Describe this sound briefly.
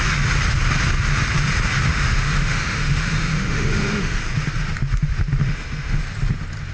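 Motorcycle engine running steadily at cruising speed.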